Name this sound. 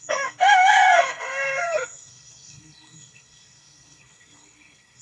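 rooster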